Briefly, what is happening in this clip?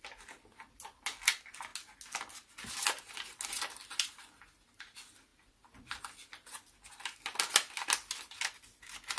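A square sheet of origami paper being folded and creased by hand: irregular, faint rustling and crinkling with short sharp crackles as folds are pressed flat.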